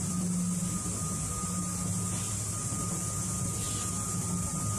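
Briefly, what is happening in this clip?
Automatic spray-coating line for window blind slats running: a steady mechanical hum of its motors and blowers with a thin high tone above it and an even hiss, and a few faint scrapes as slats ride the conveyor.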